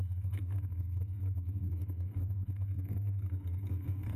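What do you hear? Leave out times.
Steady, loud low rumble of a bicycle rolling over wet city pavement, carried up the seat post into a GoPro Hero 2 mounted there, with no distinct events standing out.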